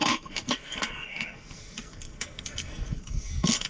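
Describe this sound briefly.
Irregular knocks and clatters of hard objects being handled.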